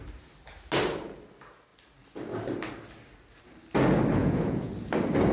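A metal spatula knocking against a frying pan over a wood fire, two sharp knocks, then from about three and a half seconds in food sizzling loudly in the pan as it is stirred.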